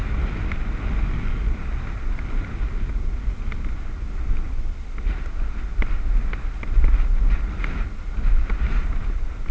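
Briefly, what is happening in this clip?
Wind buffeting the microphone of a helmet-mounted GoPro on a moving road bike: a steady low rumble with a hiss of air and tyre noise over it, broken by scattered short clicks and knocks from bumps in the path.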